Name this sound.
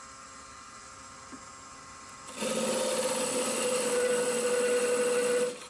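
wood lathe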